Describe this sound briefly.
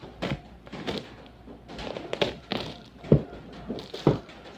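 Clear plastic packaging crinkling and rustling in irregular bursts as headphones in a plastic bag are pulled out of their cardboard box. Several dull knocks from handling the box.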